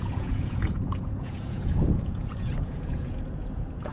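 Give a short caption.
Water sloshing and trickling in a boat's livewell as a dip net scoops through it for live baitfish, with small splashes and knocks, over a steady low rumble.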